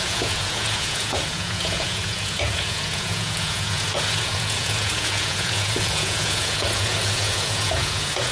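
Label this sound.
stir-frying food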